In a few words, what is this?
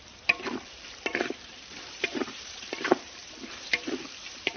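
stir-frying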